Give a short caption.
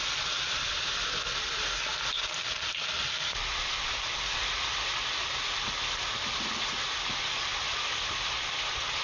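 Rehydrated sunchoke (Jerusalem artichoke) chips deep frying in hot raccoon fat in a small cast iron skillet.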